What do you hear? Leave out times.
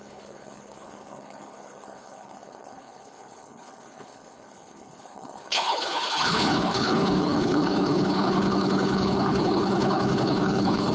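Cold start of a 1993 Pontiac Firebird's 3.4-litre V6 through a Flowmaster exhaust, heard at the tailpipes.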